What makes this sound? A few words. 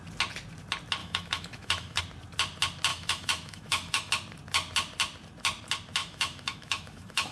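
engine lifter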